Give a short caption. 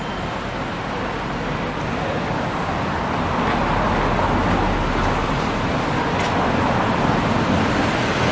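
Road traffic passing close by.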